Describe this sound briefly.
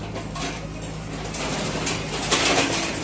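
JCB backhoe loader's diesel engine running under repeated metallic clanking and crashing of demolition debris, concrete rubble and sheet metal.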